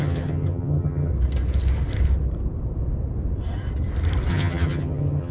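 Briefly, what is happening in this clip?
Fishing reel being cranked in stop-start stretches while a fish is fought, over a steady low rumble.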